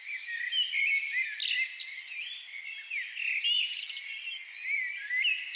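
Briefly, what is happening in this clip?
Many birds chirping and calling at once, a dense chorus of short overlapping chirps.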